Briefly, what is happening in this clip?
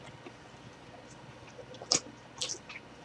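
A man chewing whole ghost chili peppers fast: faint, irregular crunches and wet mouth clicks.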